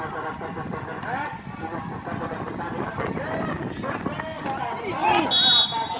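Many spectators' voices calling and shouting around a football match. Near the end a short, shrill referee's whistle blows as a player goes down.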